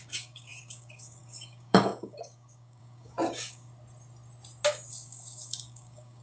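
Kitchen handling sounds: scattered clinks and knocks of a glass oil bottle and a nonstick frying pan being moved about on a gas stove, with a wooden spatula scraping the pan. The loudest knock comes about two seconds in, over a steady low hum.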